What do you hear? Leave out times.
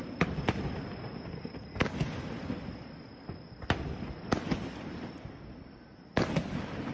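Aerial fireworks shells bursting in a display: about ten sharp bangs at uneven intervals, some in quick pairs, each trailing off into a long rumbling echo.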